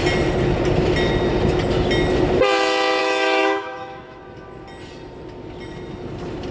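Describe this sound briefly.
Diesel locomotive approaching a grade crossing, its engine rumbling steadily.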